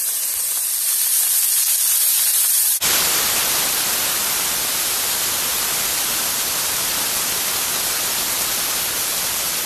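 Sauerkraut sizzling in hot sunflower-type vegetable oil in a frying pan: a steady hiss that turns abruptly fuller and louder about two and a half seconds in.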